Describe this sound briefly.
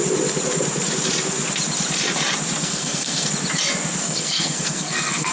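Scattered metallic clicks and knocks of hand tools and the brake caliper being handled at a car's front wheel hub.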